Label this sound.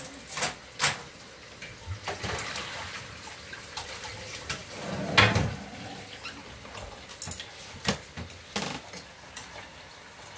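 kitchen sink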